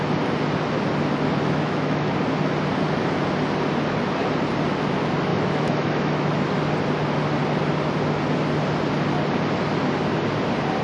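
A steady, even rushing noise with a constant low hum underneath, unchanging throughout.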